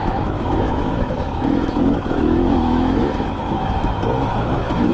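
Dirt bike engine being ridden, its pitch rising and falling repeatedly as the throttle opens and closes.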